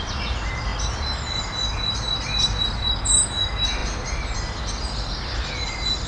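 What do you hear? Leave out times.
Garden songbirds chirping and singing in short high phrases, over a thin, high, rapidly pulsed note held for long stretches.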